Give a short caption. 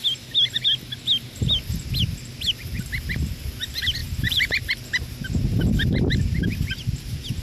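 Newly hatched goslings and ducklings peeping: many short, high peeps scattered throughout. Low rustling runs underneath.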